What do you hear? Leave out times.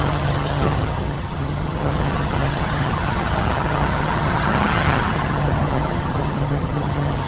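Wind on a vehicle-mounted GoPro's microphone over a steady low road rumble while driving.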